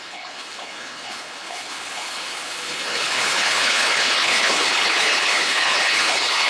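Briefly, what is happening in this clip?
A train passing close on the rails, its wheels clattering with many overlapping squeals.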